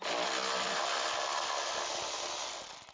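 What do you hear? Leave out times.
Cordless electric ratchet with an 8 mm socket spinning out intake manifold bolts.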